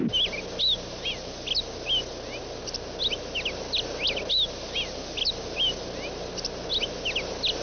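Small birds chirping: many short, high chirps and quick rising and falling sweeps, several a second and overlapping. A low rushing noise cuts off just after the start.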